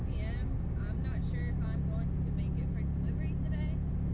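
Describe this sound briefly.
Loud, steady low drone of a Peterbilt 379 semi truck's engine and road noise, heard inside the cab while cruising at highway speed. A voice-like sound comes and goes over it.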